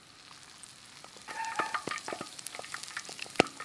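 Batter-coated king crab leg deep-frying in hot oil: a steady sizzle with crackling pops that grows louder about a second in, with one sharper pop near the end.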